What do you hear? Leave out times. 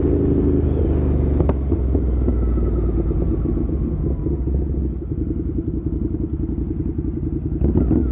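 Ducati Scrambler's L-twin engine while riding.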